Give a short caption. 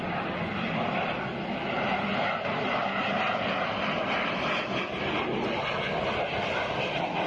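Loud, steady jet engine noise from KAI T-50B jet trainers flying overhead in formation.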